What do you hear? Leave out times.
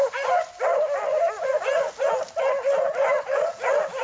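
A pack of rabbit hounds baying continuously in rapid, overlapping barks and howls: the hounds giving tongue while running a rabbit's scent trail.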